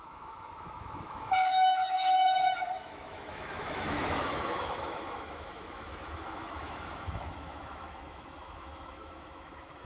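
FS D445 diesel-electric locomotive sounding its horn once, a single steady note of about a second and a half. The locomotive and its train then run through at speed, the rumble of engine and wheels swelling to a peak a couple of seconds later and fading as the train draws away.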